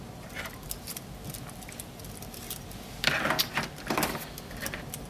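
3D-printed plastic snowmobile track links clicking and clattering against each other as the assembled track is handled. The clicks are scattered, with a busier burst of rattling a little past halfway.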